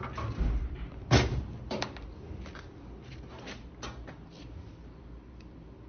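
Scattered clicks and knocks of a brass lamp's metal stem and switch being handled as the switch is opened up with a screwdriver, with one sharp knock about a second in.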